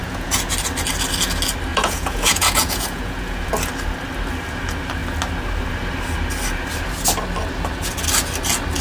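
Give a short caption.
Wooden spatula scraping and clicking against a frying pan while batter-filled bell pepper rings are turned, over a faint sizzle.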